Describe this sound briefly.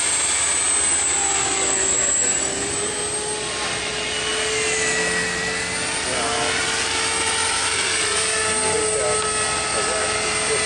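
Radio-controlled model helicopter flying: a steady whine of motor and rotor whose pitch slowly rises and falls as it manoeuvres.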